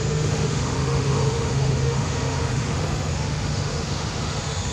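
Steady low outdoor rumble like road traffic, with faint thin high tones coming in near the end.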